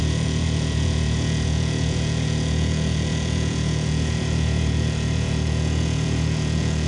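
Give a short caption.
Boat motor running steadily, an even low drone that holds the same pitch and level throughout.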